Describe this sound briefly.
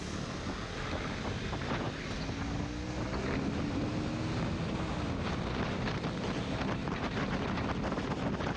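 Heavy wind buffeting on a motorcycle rider's camera microphone, with a KTM Duke 125's single-cylinder engine running underneath.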